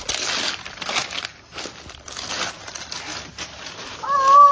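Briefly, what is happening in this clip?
Tissue paper and gift wrap rustling and crinkling as a gift box is unpacked.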